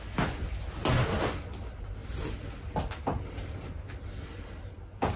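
Plush fabric of a large stuffed horse being pulled apart and handled: a few short, sharp tearing and rustling sounds, the loudest about half a second in.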